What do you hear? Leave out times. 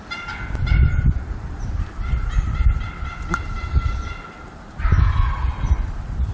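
Turkey calling.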